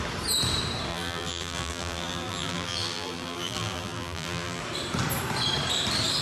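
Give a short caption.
Basketball game play on a gym court: a basketball bouncing with scattered knocks, and many short high sneaker squeaks on the floor, over a background of voices.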